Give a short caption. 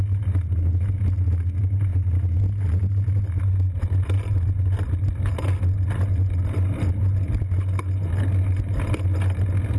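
Steady, loud low rumble of road vibration and wind noise picked up by a GoPro Hero 2 mounted on a bicycle's seat post while riding on wet city pavement.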